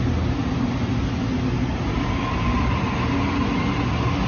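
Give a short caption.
Sydney Trains Tangara double-deck electric train pulling along the platform, with a steady rumble of wheels and running gear.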